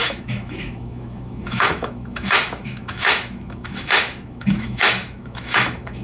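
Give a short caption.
Chef's knife slicing a zucchini into rounds on a cutting board: about ten sharp chops at an uneven pace.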